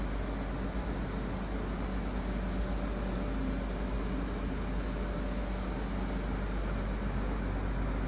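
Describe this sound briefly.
Fully automatic atta chakki flour mill plant running: a steady mechanical drone of electric motors and stone grinding mills, with a strong low hum and a few steady tones.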